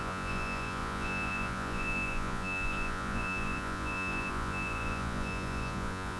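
Emmo Zone S electric motorcycle's turn-signal beeper going through a turn: a single high beep repeating evenly, about three beeps every two seconds, which stops about five and a half seconds in as the turn is completed. Steady wind and road noise from riding lies under it.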